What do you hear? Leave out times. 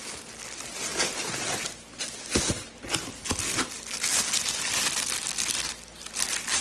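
Thin plastic packaging bags crinkling and rustling as vacuum cleaner parts and a brush attachment are handled and unwrapped, with scattered knocks and scrapes of cardboard and foam packing.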